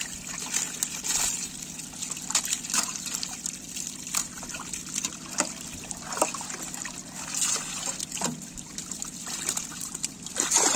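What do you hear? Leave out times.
Shallow pond water sloshing and trickling as hands scoop live fish out of a gathered net into plastic baskets, with many short splashes scattered throughout, over a steady low hum.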